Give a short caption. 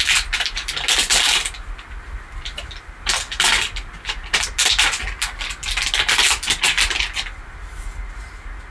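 Foil and plastic trading-card pack wrappers crinkling and rustling in irregular bursts as hands tear and pull the packs open.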